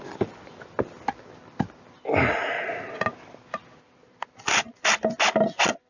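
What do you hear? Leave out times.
A temporary wooden brace being fastened to an upright timber post: a few light knocks and a brief scraping rub of wood on wood.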